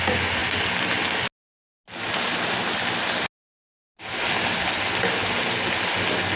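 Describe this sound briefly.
Vegetables sizzling in a wok while a wooden spatula stirs and tosses them, with scattered light taps against the pan. The sound cuts out briefly a few times.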